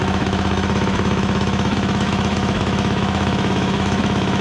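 Coleman CT200U minibike's small single-cylinder engine running steadily at idle, with an even, rapid firing pulse.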